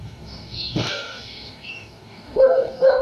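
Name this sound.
animal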